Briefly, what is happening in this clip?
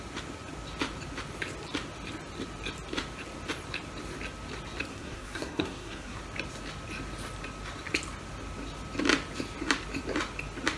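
Close-miked chewing and biting of a crispy breaded chicken nugget.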